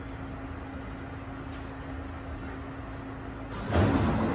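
New York City subway car running, heard from inside: steady rumbling noise with a steady hum. About four seconds in the noise gets suddenly much louder for a second or so.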